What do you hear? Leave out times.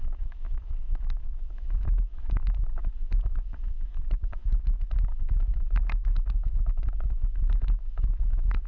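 Heavy wind buffeting on a bike-mounted action camera's microphone while a mountain bike rides along a dirt road, with frequent sharp knocks and rattles as the bike jolts over the rough surface.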